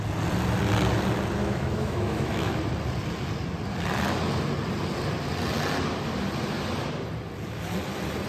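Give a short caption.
Several demolition derby cars' engines revving hard together as a heat gets under way on the green flag, with the bangs of cars crashing into each other.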